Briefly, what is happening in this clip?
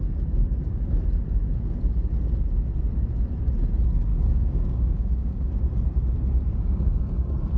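Steady low rumble of a car driving along a highway, heard from inside the cabin: engine and tyre-on-road noise.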